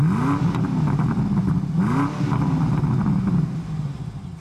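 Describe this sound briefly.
BMW M850i Convertible's twin-turbo V8 accelerating hard.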